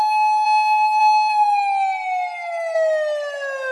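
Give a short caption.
Old-style ambulance siren wailing slowly.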